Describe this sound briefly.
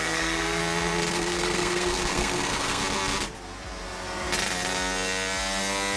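Yamaha RXZ two-stroke single-cylinder motorcycle engine revving hard under load on a chassis dyno, its pitch climbing again and again as it is run up through the gears. Several brief sudden dips come at the shifts or throttle lifts.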